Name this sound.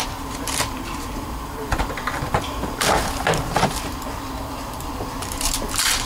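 card packs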